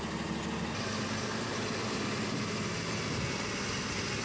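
Heavy goods truck's diesel engine running steadily at low revs.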